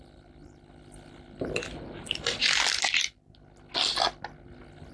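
Crinkling and crunching of packaging being handled: one longer bout about two seconds in, then a short one near four seconds.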